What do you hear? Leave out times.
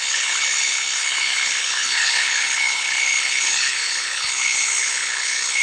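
Handheld electric sheep-shearing machine (ST777 model) running steadily at speed with a high whine as it cuts through fleece.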